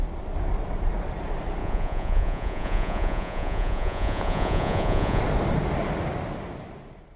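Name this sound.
ocean waves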